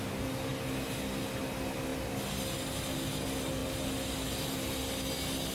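A steady mechanical hum holding several fixed tones, without a break.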